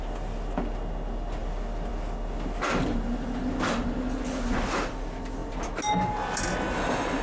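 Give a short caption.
Electric tram running along the track, heard from the driver's cab.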